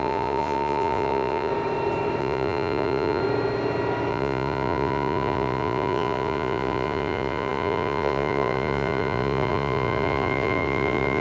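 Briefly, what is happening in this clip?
Cabin running sound of a KiHa 11-100 diesel railcar accelerating. The engine and transmission whine climbs slowly in pitch over the running noise.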